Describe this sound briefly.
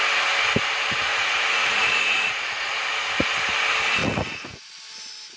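Small electric angle grinder with a thin disc working a steel knife blade.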